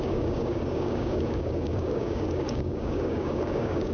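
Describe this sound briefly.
Steady wind and road rush on an action camera's microphone while a road bike is ridden at about 30 km/h. Motor vehicles pass several times, each one swelling and fading.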